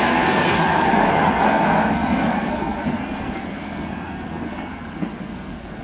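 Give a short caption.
Intercity passenger train passing through the station at about 130 km/h without stopping.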